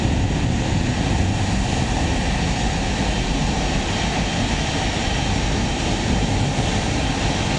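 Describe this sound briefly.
Jet airliner engines running at taxi. First comes a Boeing 777-300ER's GE90 engines, with a high whine growing stronger.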